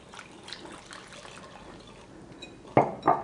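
Water poured from a small glass cup into a glass bowl of rice flour as a wire whisk stirs it in, faint. Two short, louder clinks against the glass a little over two and a half seconds in.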